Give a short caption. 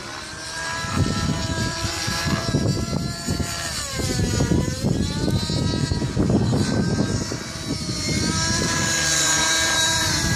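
TSA Infusion 600N Pro nitro RC helicopter's two-stroke glow engine and rotors running in flight. The pitch keeps swooping up and down as it is thrown through manoeuvres, with a couple of sharp drops and brief dips in loudness.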